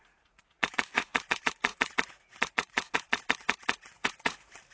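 Airsoft rifle firing a rapid string of shots, about seven a second, then a short pause and a second, longer string.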